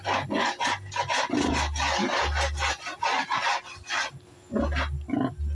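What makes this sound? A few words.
scraping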